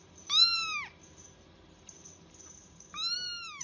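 A young kitten meowing twice, high-pitched calls that rise then fall in pitch, the first about half a second in and louder, the second near the end.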